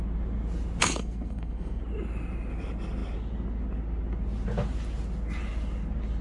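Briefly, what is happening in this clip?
Container crane operator's cab with steady machinery hum from the crane drives as the crane moves. Scattered clicks and knocks run through it.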